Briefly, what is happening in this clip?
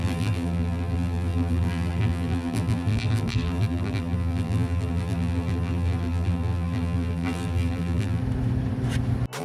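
A steady low hum, like a running engine, runs under scattered light metallic clicks of a wrench working the brake line fittings on a master cylinder.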